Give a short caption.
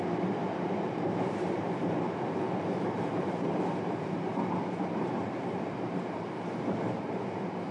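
Running sound heard inside the passenger cabin of a JR Kyushu 303 series electric train's motor car: a steady rolling rumble, with occasional sharp clicks from the wheels on the track.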